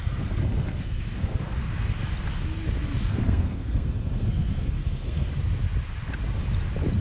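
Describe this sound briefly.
Wind buffeting the camera microphone as a tandem paraglider flies, a loud, uneven low rumble.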